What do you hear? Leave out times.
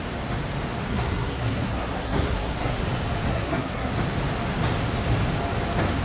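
Peak Tram funicular car running on its track.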